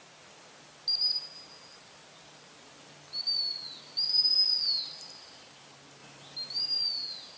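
Gundog whistle blown four times in a high, steady tone, the blasts about half a second to a second long and most tailing off downward in pitch, as the handler directs a German shorthaired pointer at long range on a blind retrieve.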